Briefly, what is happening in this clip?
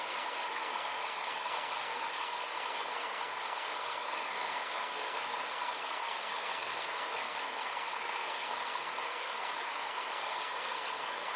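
Hot-air coffee roaster running: a steady fan whir with a high tone above it, and the beans rattling as they tumble in the roasting chamber.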